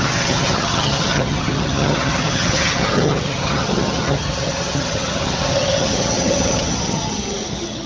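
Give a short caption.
Numatic Henry HVR200 tub vacuum cleaner running, a steady motor whine and airflow rush as the floor nozzle is worked over carpet, with occasional clicks and knocks.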